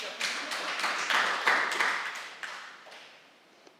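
A small audience clapping: a dense patter of hand claps that builds, then dies away about three seconds in.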